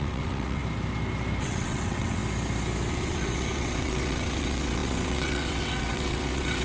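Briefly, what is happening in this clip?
Wood-Mizer LX25 portable band sawmill running.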